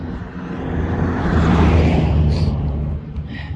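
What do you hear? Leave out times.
A ute (pickup truck) driving past on a sealed road.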